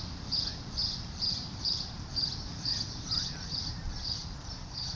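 Insects chirping steadily in a high, even rhythm of about two chirps a second, over a continuous low rumble.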